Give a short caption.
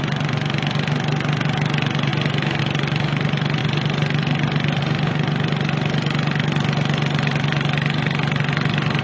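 Garden tractor engine idling steadily, an even low hum with no revving.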